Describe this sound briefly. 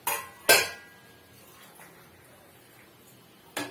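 Stainless steel pots and plate lids knocking against each other and the stovetop as they are handled.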